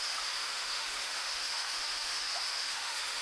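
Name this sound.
stream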